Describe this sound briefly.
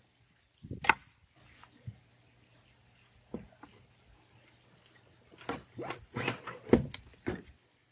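3D-printed PETG spacer pieces being handled and fitted into a metal deck umbrella mount tube, giving irregular sharp plastic clicks and knocks.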